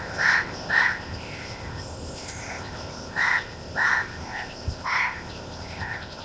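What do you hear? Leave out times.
Crows cawing in the background, several times over in groups of two or three short calls, with faint small-bird chirps and a steady high thin whine under the garden ambience.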